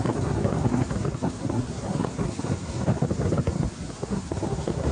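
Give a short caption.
Wind buffeting the microphone on a motorboat under way, mixed with the rush of the boat's churning wake.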